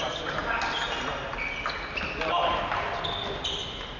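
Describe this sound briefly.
Table tennis balls clicking off bats and tables, many short sharp knocks in quick runs from several tables at once, ringing in a large sports hall.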